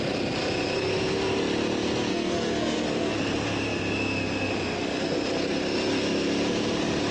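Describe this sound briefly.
Adventure motorcycle's twin-cylinder engine running under way.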